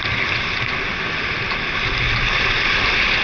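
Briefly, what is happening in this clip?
Rushing whitewater of a class V river rapid, heard from a kayak on the water.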